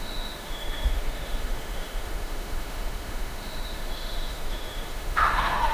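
Small birds sing short, thin, high whistled notes over a low steady rumble. Near the end a wild turkey gobbler bursts into a loud rattling gobble, the loudest sound here.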